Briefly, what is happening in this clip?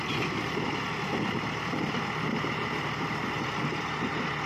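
Farm tractor's diesel engine running steadily as it pulls a heavily loaded sugarcane trailer.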